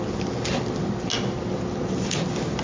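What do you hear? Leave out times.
Wooden craft sticks clicking against thin plastic cups as they are set into the dye solutions.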